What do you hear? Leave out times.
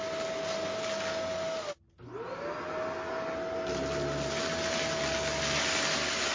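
Shark stick vacuum running with a steady motor whine.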